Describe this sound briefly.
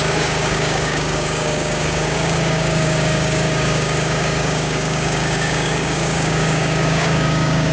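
Toro Dingo TX420 mini skid steer's engine running steadily while driving a hydraulic planetary auger that bores into gravel.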